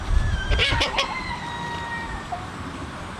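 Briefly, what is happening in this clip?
Flock of Hmong black-meat chickens clucking and calling.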